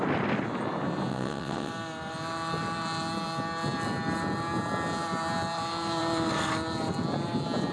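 Radio-controlled model aircraft's electric motor and propeller running at a steady pitch with a whine during a takeoff run along the runway, rising slightly and then cutting out about six and a half seconds in as the takeoff fails; wind noise on the microphone throughout.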